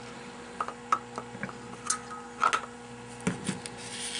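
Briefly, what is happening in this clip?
Scattered light clicks and taps of a K-Rain irrigation valve's hard plastic parts as the bonnet and spring are fitted back onto the valve body by hand, over a faint steady hum.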